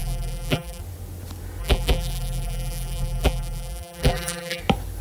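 Stylus tip tapping on a tablet's glass screen: about six sharp clicks at irregular intervals, over a faint steady low hum.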